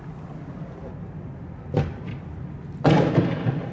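Two explosive bangs during street clashes: a sharp crack about two seconds in, then a louder blast about a second later that echoes and dies away over most of a second.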